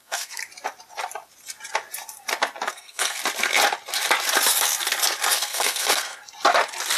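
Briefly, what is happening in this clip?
Plastic shrink-wrap on a small cardboard game box being slit with a hobby knife and peeled off.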